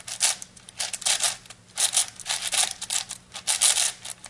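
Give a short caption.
An 8x8 puzzle cube's plastic layers being turned by hand: quick runs of clicking and clacking turns, with short pauses between the runs.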